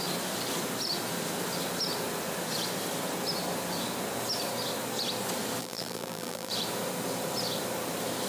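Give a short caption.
Insects chirping outdoors.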